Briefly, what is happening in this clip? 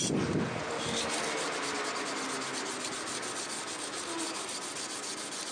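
Tosa-style kitchen knife blade scraped back and forth on a wet coarse #220 whetstone.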